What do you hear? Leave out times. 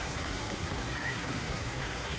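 Vehicles driving through floodwater on a city street: steady traffic noise of engines and tyres pushing through standing water, with a heavy low rumble throughout.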